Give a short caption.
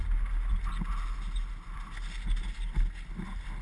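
Downhill mountain bike, a Morewood Makulu, descending fast on a dirt forest trail: a steady rush of wind on the microphone over tyre noise, with frequent sharp knocks and rattles as the bike hits bumps.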